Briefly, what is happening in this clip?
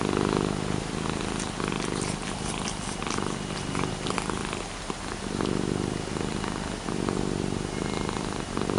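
Ragdoll cat purring while her face is stroked.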